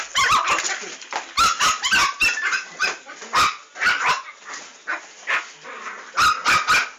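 Fox terrier puppies yapping and yipping in quick, irregular flurries of short, high-pitched barks, with a brief lull about two-thirds of the way through.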